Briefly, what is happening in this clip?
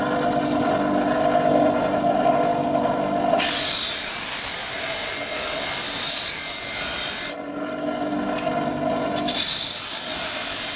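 Bench grinder running with a steady motor hum.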